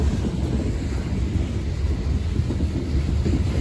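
Loaded coal train cars rolling past: a steady low rumble of steel wheels on rail, with wind on the microphone.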